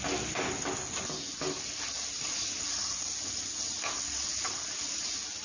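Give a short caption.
Wooden spatula stirring thick moong dal halwa as it fries in a nonstick pan: a steady sizzle, broken now and then by the spatula knocking and scraping against the pan.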